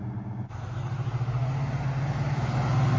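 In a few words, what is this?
car engine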